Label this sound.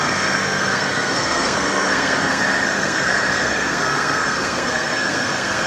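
hum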